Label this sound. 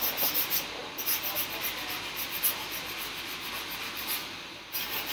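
rubbing pad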